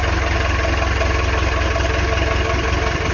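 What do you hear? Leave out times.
Tractor loader's engine running steadily while it hoists a slung hydraulic pump.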